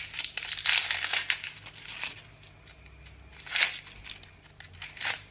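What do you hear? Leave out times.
Kitchen knife chopping onion on a wooden cutting board.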